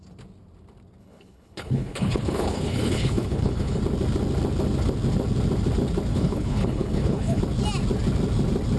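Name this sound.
aircraft engine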